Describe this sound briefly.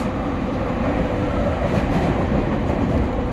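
Running noise inside a JR East E231-series commuter train car while under way: a steady rumble of wheels on rail with a steady hum running through it.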